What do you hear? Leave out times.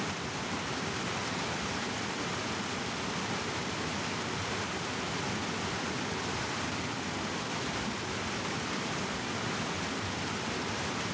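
Mountain creek rushing and cascading over boulders in a narrow rock gorge: a loud, steady roar of white water.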